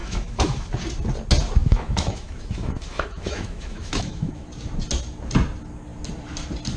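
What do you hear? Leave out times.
An excited dog scrambling and hopping about on a hardwood floor, making many short, irregular clicks, scuffs and light knocks.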